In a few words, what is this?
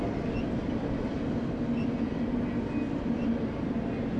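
freight train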